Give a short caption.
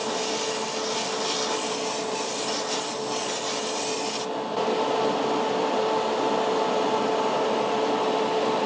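Airbrush spraying paint with a steady high hiss, over a constant motor hum from the spray booth setup.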